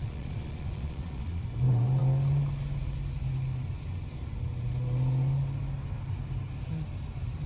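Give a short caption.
BMW E92 M3's V8 engine running at low speed, heard from inside the cabin, with a few short rises in revs.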